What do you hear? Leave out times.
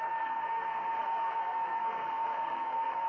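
Receiver audio from a software-defined shortwave transceiver tuned to the 20-metre PSK-31 band: steady hiss full of many thin, steady PSK-31 tones, one much louder than the rest.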